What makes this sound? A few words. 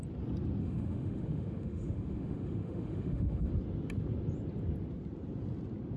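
outdoor ambience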